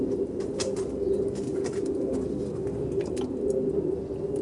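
Charcoal embers crackling with scattered faint ticks, over a steady low hum.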